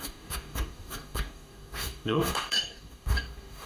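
Metal fork clinking and scraping against a glass bowl of spaghetti: a string of light clicks, one about two and a half seconds in ringing briefly like glass.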